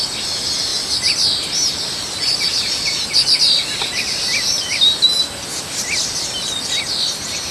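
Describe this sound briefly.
Swamp-edge ambience: birds chirping and calling in bursts, with short rising whistles, over insect calls and a steady thin high tone.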